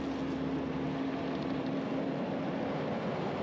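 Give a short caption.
Kubota SVL65-2 compact track loader's diesel engine running steadily as it works gravel.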